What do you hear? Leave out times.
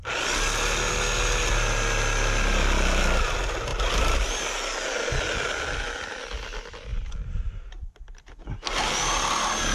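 Chicago Electric reciprocating saw with a metal-cutting blade running and sawing through the nails between two nailed-together boards, its motor whine wavering with the load.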